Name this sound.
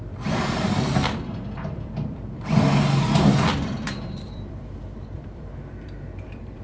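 drill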